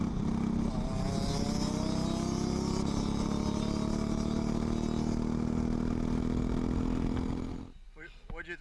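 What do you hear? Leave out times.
Briggs & Stratton LO206 single-cylinder four-stroke kart engine running hard on track, heard from the driver's seat. Its pitch rises again and again as the kart accelerates out of the corners and drops back when he lifts off.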